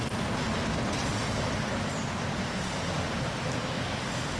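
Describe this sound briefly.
Road traffic noise.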